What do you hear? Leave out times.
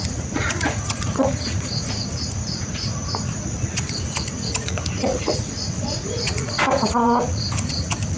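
Indian Aseel chickens clucking: a few short, scattered clucks.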